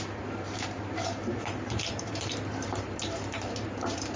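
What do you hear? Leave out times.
Mustard seeds spluttering in hot mustard oil with a dried red chilli.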